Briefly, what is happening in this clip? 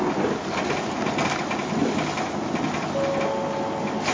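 Running sound inside a 2006 Isuzu Erga PJ-LV234L1 non-step route bus under way: the diesel engine and road noise, with the body and fittings rattling and creaking in frequent short knocks.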